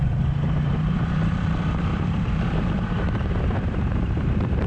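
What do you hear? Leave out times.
Kymco AK 550 maxi-scooter's parallel-twin engine running under way, with wind and road noise on the bike-mounted microphone.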